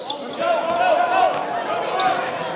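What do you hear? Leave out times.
Live game sound in a gym: a basketball dribbling on the hardwood court amid the indistinct voices and shouts of players and spectators, echoing in the hall.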